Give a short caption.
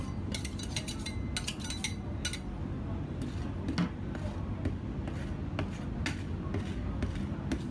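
Metal spatula scraping and tapping on a stainless-steel ice-cream cold plate, working a frozen layer of ice cream.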